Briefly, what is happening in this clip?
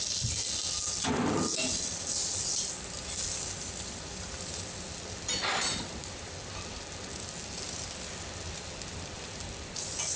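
Wagyu chateaubriand sizzling on a hot teppanyaki iron griddle, a steady frying hiss, with several sharp knocks and scrapes of metal cooking utensils on the plate.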